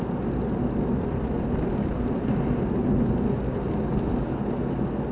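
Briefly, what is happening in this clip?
A car driving at a steady pace: a constant low engine and road drone.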